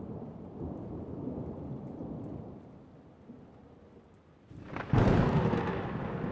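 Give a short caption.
Thunderstorm: steady rain with low rumbling thunder that slowly dies down.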